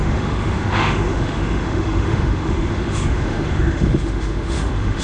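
A steady machine hum over a low rumble, with a few short scraping or rustling noises about a second in and near the end.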